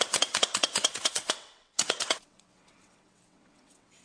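Hand-pressed plunger food chopper clacking rapidly as it minces red chili peppers, stopping about one and a half seconds in after one last short run of presses. Then only a faint steady hum.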